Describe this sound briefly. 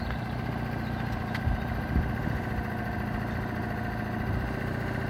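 Suzuki 2.5 hp single-cylinder four-stroke outboard motor running steadily at low speed on a small inflatable dinghy.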